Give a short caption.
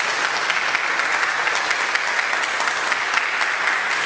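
Audience applauding.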